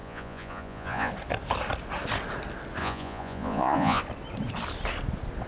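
Two dogs play-wrestling in snow, with short, irregular dog vocal noises starting about half a second in; the loudest comes about three and a half seconds in.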